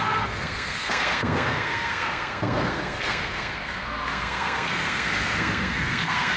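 Ice hockey play close to the goal: two hard thuds about a second apart, then a lighter knock, over a steady hiss of skates on the ice.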